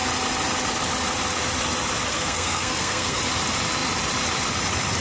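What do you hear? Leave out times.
Peugeot 206 engine idling steadily and evenly, running normally with its repaired ECU.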